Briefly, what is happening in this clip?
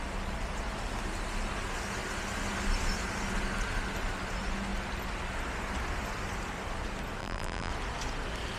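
Traffic on a wet city street.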